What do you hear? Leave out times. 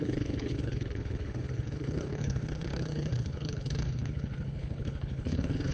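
Quad (ATV) engine running under load while climbing a rocky trail, its pitch rising and falling with the throttle, with a few sharp knocks along the way.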